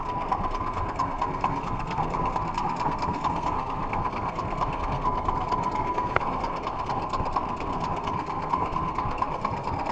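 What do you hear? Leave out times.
Small outrigger fishing boat's engine running steadily with a fast, even chatter.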